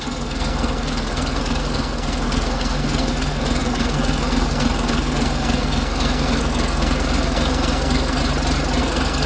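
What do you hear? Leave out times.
Cold start of a 1965 Scania-Vabis L56 truck's diesel engine, heard at the exhaust. Three short starting attempts rise in pitch and die away.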